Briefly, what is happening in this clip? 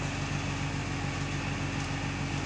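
Steady mechanical hum of a running motor, like a room fan or air conditioner.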